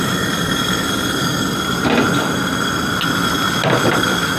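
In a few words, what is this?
camp stove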